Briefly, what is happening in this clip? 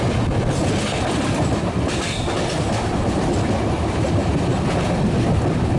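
Passenger train running at speed, heard from inside one of its coaches: a steady rumble of wheels on rail with clickety-clack.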